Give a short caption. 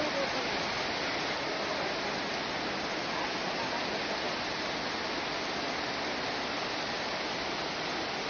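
Heavy rain pouring down steadily, a dense, even hiss with no let-up.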